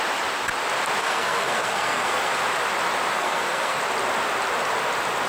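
Small forest stream flowing, a steady rush of water. There is a single sharp click just under a second in.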